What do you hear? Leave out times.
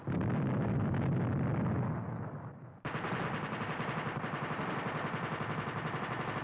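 Machine-gun fire in long continuous bursts on an old film soundtrack, loudest in three stretches.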